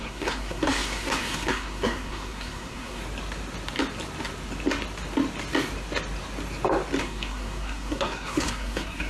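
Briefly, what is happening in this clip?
A person chewing food close to the microphone, with irregular short smacking clicks from the mouth.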